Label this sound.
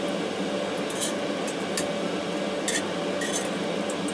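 tongs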